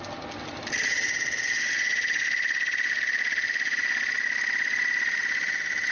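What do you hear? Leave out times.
Metal lathe running with a pine workpiece spinning in the chuck.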